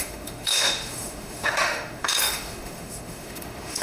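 Metal cutlery clinking against ceramic plates: three short clinks, each with a brief ring, about a second apart.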